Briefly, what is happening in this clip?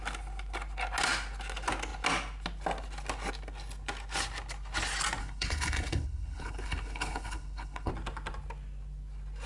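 Hands handling the cardboard-and-plastic retail box of a phone case: scattered taps, scrapes and rustles of fingers on the box.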